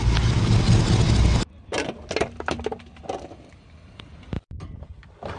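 A truck tyre rolls over a plastic toy motorcycle, crunching and cracking the plastic over a low engine rumble. This cuts off abruptly just under one and a half seconds in. Quieter scattered clicks and cracks of objects being pressed follow.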